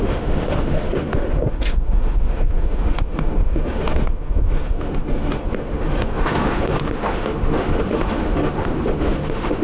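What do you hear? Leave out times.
Close-miked chewing and crunching of soft shaved ice, a dense continuous crackle, with a spoon scraping and scooping through the ice in the bowl.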